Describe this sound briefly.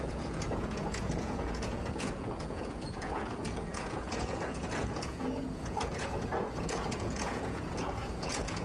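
Komatsu Avance crawler excavator travelling on its steel tracks: the diesel engine runs steadily under an irregular clanking and rattling of the track links.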